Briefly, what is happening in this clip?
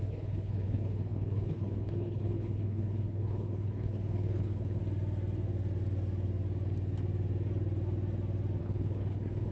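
Engine of a vehicle being ridden over rough ground, running at a steady, even speed with only slight rises and falls in pitch.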